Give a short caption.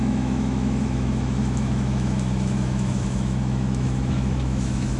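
Kubota LX2610 compact tractor's three-cylinder diesel engine running steadily as it works.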